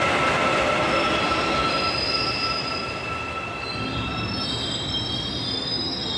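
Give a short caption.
A Busan Metro Line 1 electric train pulls out of the station.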